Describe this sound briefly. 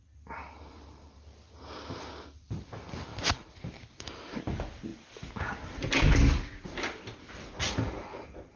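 Scattered knocks and clicks from someone moving around a small room and opening a cupboard or closet door.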